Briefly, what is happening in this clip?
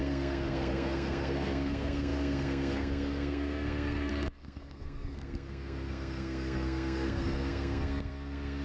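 Motorboat engine running steadily at speed, under a rush of wind and water noise.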